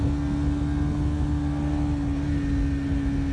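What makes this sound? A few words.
motorcycle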